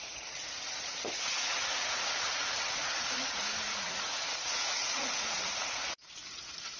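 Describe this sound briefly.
Turmeric-coated fish pieces deep-frying in hot oil in an aluminium kadai, a steady sizzling hiss.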